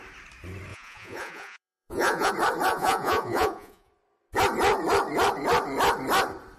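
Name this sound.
dog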